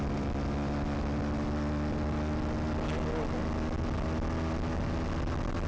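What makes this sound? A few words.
motorcycle engine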